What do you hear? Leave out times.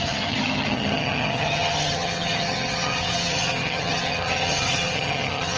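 Backpack brush cutter engine running at high speed while cutting tall grass.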